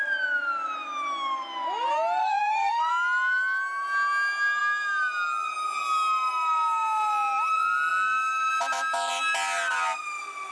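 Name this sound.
fire engine siren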